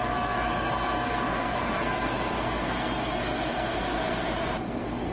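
Electric heat gun switched on, running steadily with a whining fan for about five seconds, then switched off, shrinking heat-shrink tubing onto battery cable lugs.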